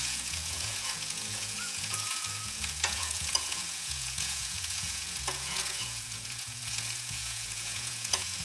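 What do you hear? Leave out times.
Spinach rice sizzling in a frying pan as it is stirred with a steel spoon, with scattered clinks of the spoon against the pan.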